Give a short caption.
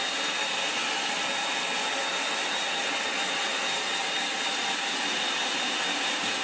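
Handheld hair dryer running on a steady blow: a loud, even rush of air with a steady high whine on top.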